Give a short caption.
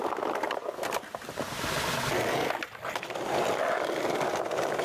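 Skateboard wheels rolling over stone paving, broken by many sharp clacks of the board popping and landing.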